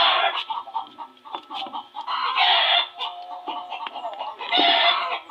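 Chickens clucking, with three short loud calls: one just after the start, one around the middle and one near the end.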